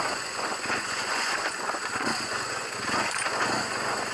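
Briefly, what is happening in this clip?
BMW HP2 Enduro's boxer-twin engine running at low revs on a rocky dirt track, with scattered knocks and rattles as the bike rolls over stones.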